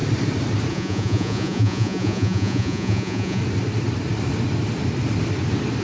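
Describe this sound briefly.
Container freight train's flat wagons rolling past on the track: a loud, steady rolling noise of steel wheels on rails, mostly low in pitch.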